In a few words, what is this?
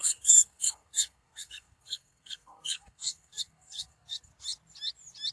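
bird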